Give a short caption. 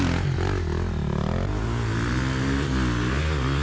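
Enduro motorcycle engine revving up and down under load, its pitch rising and falling over and over as the throttle is worked.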